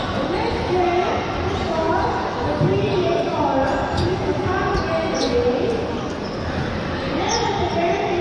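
Rubber dodgeballs bouncing on a hard sports-hall court amid the overlapping chatter and shouts of many players and onlookers, all echoing in a large hall.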